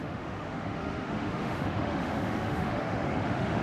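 A steady rushing noise, heaviest in the low range and growing slightly louder across the four seconds, with no distinct events.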